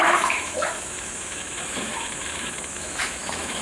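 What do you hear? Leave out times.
Liquid glaze sloshing in a plastic bucket as a wooden stick stirs it and a bisque-fired bowl is dipped in and lifted out, with small drips falling back into the bucket.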